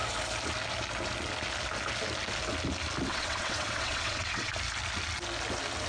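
Masala-coated fish steaks deep-frying in hot oil in a kadhai: a steady crackling sizzle. A metal spatula turns the pieces, with a few knocks against the pan about halfway through and a sharp click a little later.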